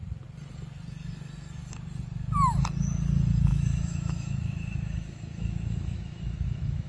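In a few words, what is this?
animal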